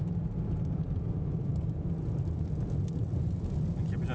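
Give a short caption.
Steady low rumble of strong gusty outflow wind buffeting a moving car, mixed with road noise, heard from inside the cabin.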